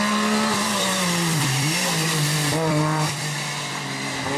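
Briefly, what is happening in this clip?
MG Metro 6R4 rally car's 3-litre V6 engine revving hard, its pitch climbing and falling repeatedly through gear changes.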